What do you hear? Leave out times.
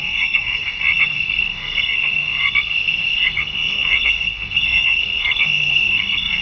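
A chorus of calling animals.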